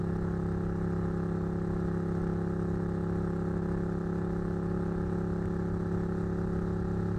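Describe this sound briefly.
Ducati GT1000's air-cooled V-twin running at a steady cruising speed through Termignoni exhausts, heard close above the pipes.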